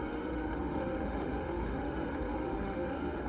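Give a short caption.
Wind noise buffeting a handlebar-mounted camera.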